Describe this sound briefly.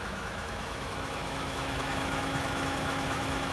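Paccar 510 bhp Euro 6 diesel engine of a DAF XF tractor unit idling steadily.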